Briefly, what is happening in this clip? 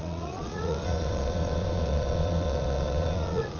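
Watersnake 24 electric trolling motor, run through a PWM speed controller with its propeller spinning in air, whining over a steady low hum.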